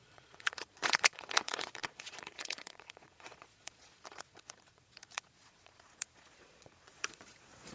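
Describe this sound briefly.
Plastic soft-bait bag crinkling as it is opened and a grub is pulled out.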